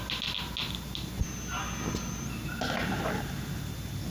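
Small plastic toy being handled: a quick run of faint clicks, a soft knock, then more clicks and rustle as the action figure on its ring stand is set down on a wooden floor.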